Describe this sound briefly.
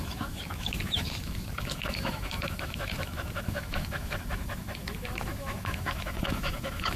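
Australian Cattle Dog panting, the quick open-mouthed breathing of a dog cooling itself in 90 °F heat.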